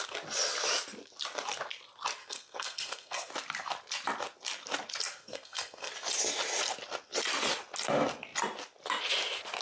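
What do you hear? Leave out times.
People chewing mouthfuls of bibimbap, a steady run of wet crunching and smacking, with wooden spoons and chopsticks now and then clicking and scraping against stainless-steel bowls.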